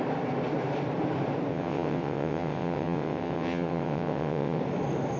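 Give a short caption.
Hankai Tramway streetcar running along street track, heard from inside the car: a steady rumble and rattle of wheels on rail.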